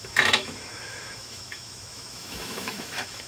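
Clicks and light knocks of hands handling the plastic case of a Panasonic RQ-V51 portable cassette player, a loud cluster about half a second in and softer rustling and a click around three seconds. A steady high-pitched whine runs underneath.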